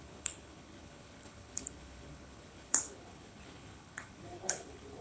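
A handful of faint, sparse clicks as a plastic fork taps against a paper cutout and the plastic table while glue is spread, the sharpest about three seconds in; otherwise near silence.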